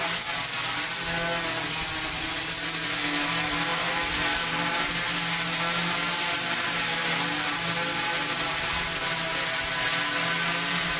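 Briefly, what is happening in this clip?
Quadcopter's four brushless motors and propellers, one a DJI 2212 running among three 2215s, start abruptly and hold a low hover. The propeller buzz wavers in pitch as the throttle is corrected, over a steady high whine. The mismatched motor does not upset the flight; the copter works just fine.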